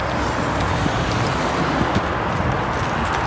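Footsteps on asphalt pavement, faint and irregular, over a steady low outdoor rumble.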